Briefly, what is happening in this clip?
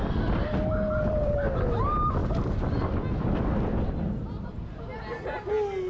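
Roller coaster ride in motion on an Intamin hydraulic launch coaster: loud, steady wind noise on the microphone over the train's running. Riders let out long screams again and again.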